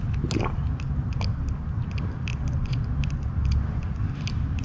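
Scattered light clicks and ticks of car parts and tools being handled, over a steady low rumble, with one sharper click at the start.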